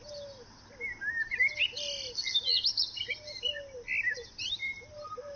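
Birdsong: several birds chirping and trilling in quick high notes, over a lower call repeated in short groups of three.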